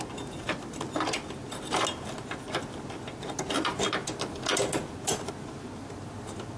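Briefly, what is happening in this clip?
Light metallic clicking and ticking from the steel intake-tube support brackets and their 10 mm bolts being handled and threaded in by hand. The clicks come in scattered clusters.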